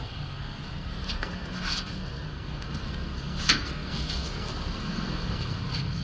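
Cardboard box and plastic packaging of an airbrush kit being handled as the box is opened and its clear plastic tray taken out: a few short clicks and rustles, the sharpest about three and a half seconds in, over a steady low background hum.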